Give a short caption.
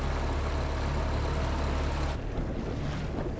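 Inflatable dinghy's outboard motor running under way, a steady low hum under heavy wind rush on the microphone and water slapping the hull.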